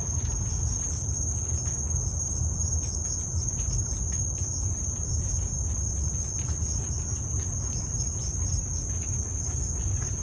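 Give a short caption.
A chorus of crickets trilling in one continuous high-pitched drone, over a steady low rumble.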